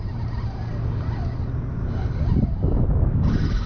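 Wind buffeting the action-camera microphone as a steady low rumble. Near the end a brief bright hiss lasts under a second.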